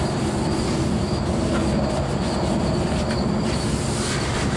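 Steady background chorus of insects, a constant high-pitched trill, with faint strokes of a rag wiping the plastic paddle blade.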